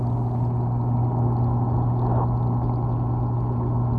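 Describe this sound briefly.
Steady electric hum of a reef aquarium's pumps with the wash of circulating water and a few faint clicks.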